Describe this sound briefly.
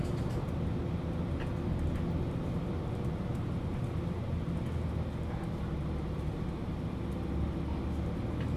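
MAN Lions City A21 NL323 city bus, with its six-cylinder diesel engine idling steadily while the bus stands at a stop. The sound is a low, even hum that changes little.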